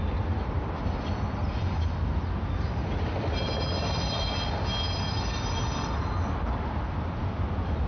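Freight train cars rolling past with a steady rumble of wheels on rail. About three and a half seconds in, a high-pitched metallic squeal rings out for about two seconds.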